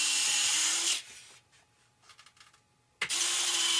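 Electric retract unit of an RC model jet driving the landing-gear leg, run twice: a little over a second of steady motor whine that rises slightly in pitch, stopping about a second in and starting again about three seconds in.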